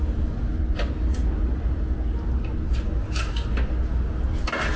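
Several short metallic knocks and clicks from car body parts and clamps being handled, the strongest near the end, over a steady low hum.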